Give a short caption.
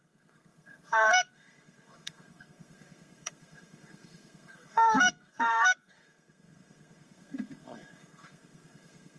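Hand-held goose call blown to imitate Canada geese: single honks and short pairs of honks.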